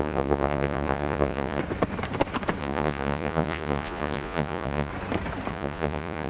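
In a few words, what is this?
horse hooves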